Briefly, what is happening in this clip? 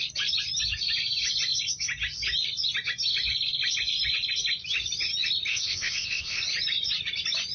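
Dense, unbroken chirping and twittering of many small birds from an MP3 bird-call lure played to draw birds onto lime sticks.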